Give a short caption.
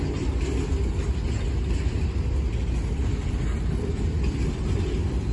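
Freight cars of a long manifest train rolling past, a steady low rumble of steel wheels on rail.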